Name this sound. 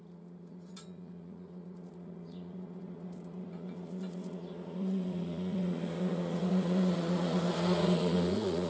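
spatula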